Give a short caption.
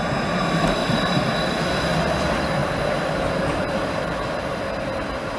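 Electric city trams passing on street track: wheels rumbling on the rails with a steady high-pitched squeal and whine, louder during two close passes.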